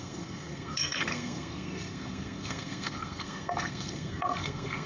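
Wooden pestle knocking and scraping in a wooden mortar as it works a wet garlic and chili paste with fish sauce. There are about four separate sharp knocks, each with a short hollow ring.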